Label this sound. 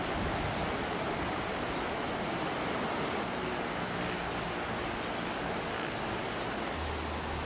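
ocean surf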